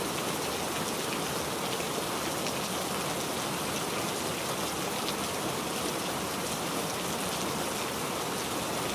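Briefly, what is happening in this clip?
Steady rain falling: an even hiss of rain with a few sharper drops now and then.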